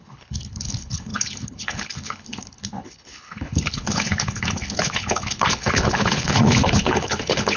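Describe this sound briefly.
Gloved hands handle a plastic jug of pine cleaner and work its cap and foil seal loose, making scattered small clicks, crinkles and rustles.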